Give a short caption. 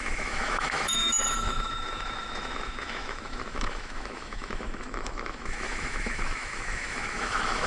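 Mountain bike rolling along a dirt singletrack: steady tyre noise with scattered clicks and rattles from the bike.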